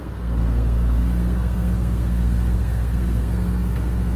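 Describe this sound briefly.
Diesel engine of a Hyundai 170W-7A wheeled excavator running steadily. It drops back briefly.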